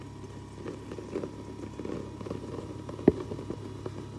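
Flour pouring into a stainless steel bowl: a soft, grainy patter, with a single light click about three seconds in.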